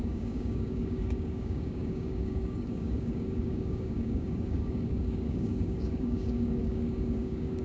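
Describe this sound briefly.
Airbus A321neo cabin sound while taxiing: the engines run at idle as a steady low rumble, with a constant low hum throughout.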